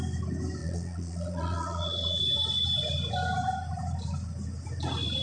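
Whiteboard marker writing on a whiteboard, with thin, faint high squeaks, over a steady low hum.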